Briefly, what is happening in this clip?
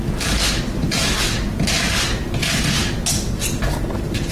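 A kitchen knife slicing through a raw onion onto a plastic chopping board.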